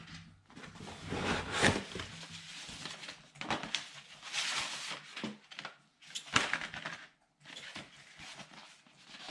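Cardboard and paper packing being handled and pulled out of a large cardboard box: rustling and scraping in uneven bursts with sharp crinkles, loudest about one and a half seconds in and again about six and a half seconds in.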